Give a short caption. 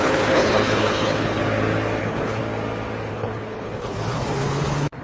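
A vehicle engine accelerating.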